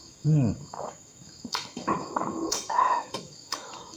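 A man sips coffee from a mug and gives a short breathy sound, then about four sharp clinks and knocks of crockery and a spoon, the loudest near two and a half seconds in. Crickets chirr steadily in the background.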